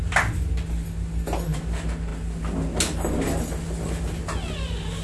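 Shuffling and creaking as a person climbs onto a padded vinyl massage table and lies back on it, with a sharp knock about three seconds in and a short squeak of the cushion near the end.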